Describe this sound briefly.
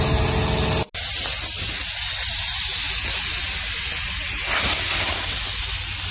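Pressure-pot sandblaster blasting abrasive in a loud, steady hiss, with a steady low drone beneath.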